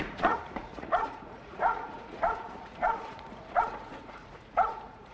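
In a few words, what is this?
dog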